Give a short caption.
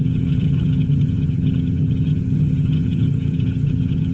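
Ski boat's inboard engine running at a steady towing speed, an even drone with water and wind rushing past.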